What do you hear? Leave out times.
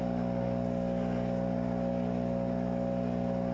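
Gas leaf blower running at full throttle, blowing air along pavement.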